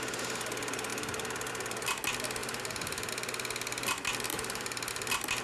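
Film projector running with a steady, rapid mechanical clatter. Sharper clicks come in pairs about every two seconds.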